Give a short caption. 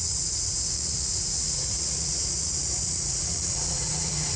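Steady high-pitched drone of forest insects.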